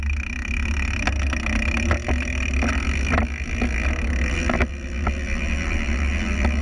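Wind buffeting the bike-mounted action camera's microphone during a fast downhill descent on a mountain bike, with tyre noise on asphalt and several sharp rattles of the bike over the road.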